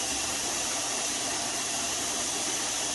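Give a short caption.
Electric coffee grinder grinding whole coffee beans.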